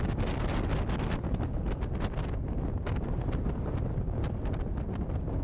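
Extreme mountain wind, around 140 km/h, buffeting the microphone: a loud, continuous low rumble broken by rapid, gusty flutter.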